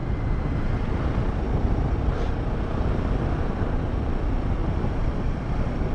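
Steady rush of wind and road noise from riding a Royal Enfield Himalayan 450 motorcycle, heaviest in the low rumble and unbroken throughout.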